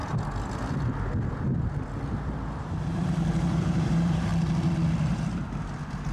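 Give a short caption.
Offshore go-fast powerboat's inboard engines running at low speed through exhaust pipes out the transom.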